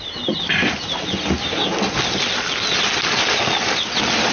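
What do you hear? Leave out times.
Plastic grocery bags rustling as they are handled and set on a wooden table, with small high bird chirps in the background.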